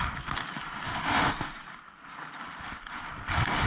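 Short spells of rustling with a few light clicks: handling noise from gloved hands working fishing line and gear at the ice hole.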